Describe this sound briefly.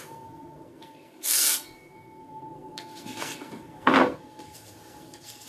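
Aerosol spray adhesive being sprayed onto a hardboard trim panel in many short hissing bursts.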